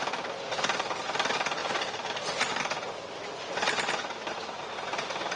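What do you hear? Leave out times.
Interior of a Volvo Olympian double-decker bus on the move.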